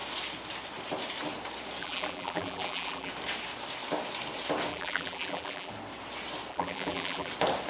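Hands squeezing and mixing butter, sugar and egg yolk together in a stainless-steel bowl: soft, irregular squishing strokes. The egg is being worked into the pâte sucrée dough by hand to keep air out of it.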